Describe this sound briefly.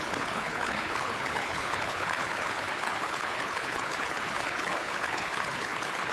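Concert audience applauding steadily, a dense, even clatter of many hands clapping.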